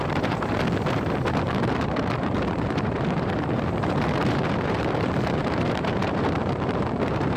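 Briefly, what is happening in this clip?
Steady wind rush over the microphone of a Yamaha NMAX 155 scooter ridden at cruising speed, with the scooter's running noise underneath.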